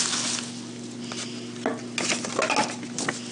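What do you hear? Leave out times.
Plastic packaging crinkling and paper leaflets rustling as they are handled: scattered short crackles and rustles, over a faint steady low hum.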